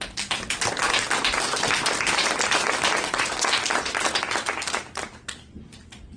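A room of young children applauding: dense, loud clapping for about five seconds that then thins out to a few scattered claps.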